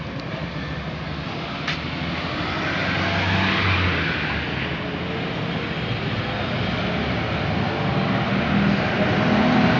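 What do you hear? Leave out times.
Road traffic at an intersection: the engines and tyres of passing cars and trucks make a steady noise.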